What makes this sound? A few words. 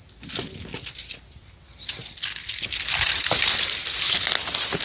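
dry vegetation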